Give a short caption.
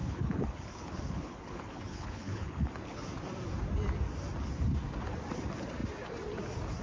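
Gusty wind rumbling on the microphone outdoors, with a few soft thumps scattered through it.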